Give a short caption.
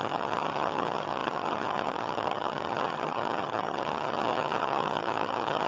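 Heavy rain falling steadily on clay roof tiles.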